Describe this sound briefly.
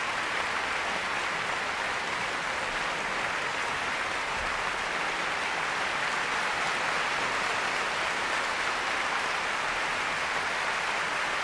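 Concert audience applauding after an orchestral piece ends.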